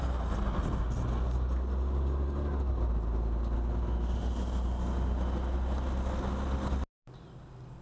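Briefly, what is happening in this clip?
Diesel city bus engine running as the bus drives through the junction, with a heavy low rumble.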